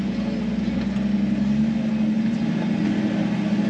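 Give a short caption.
A 4x4's engine heard from inside the cab while crawling slowly over rock.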